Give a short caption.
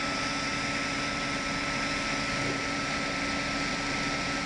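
Log-sawing machine with a circular saw blade running steadily, a constant high whine over even machine noise, while a log is fed along its carriage into the blade.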